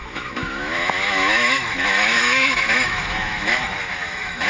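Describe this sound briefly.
Honda CR250 two-stroke motocross bike engine being ridden hard, its pitch rising and falling over and over as the throttle is opened and shut.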